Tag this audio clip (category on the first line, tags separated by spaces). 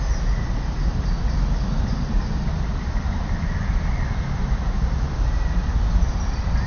Soundscapes > Nature
nature Dendrophone modified-soundscape natural-soundscape sound-installation soundscape weather-data artistic-intervention alice-holt-forest data-to-sound raspberry-pi phenological-recording field-recording